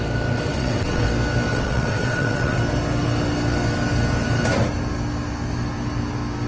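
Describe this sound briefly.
Trane XB13 heat pump outdoor unit with a Climatuff reciprocating compressor running in cooling mode.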